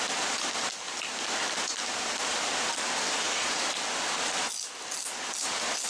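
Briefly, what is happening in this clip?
Steady rain falling, a constant hiss.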